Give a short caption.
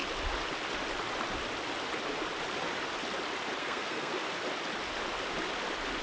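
Shallow stream running over rocks: a steady, even rush of water.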